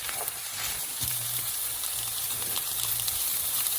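Shredded chicken, onion and frozen peas and carrots sizzling as they fry in an oiled pan, stirred with a silicone spatula that scrapes a few times near the start.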